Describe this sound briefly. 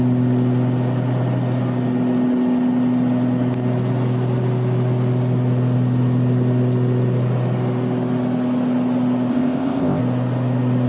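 Steady drone of the Beech Duke's twin piston engines and propellers heard inside the cockpit in cruise.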